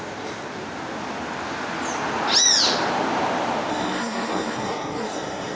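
A bird giving short, arching squawks: a loud one about two seconds in and another near the end, with a few fainter ones between. Under them runs a steady hum of background noise.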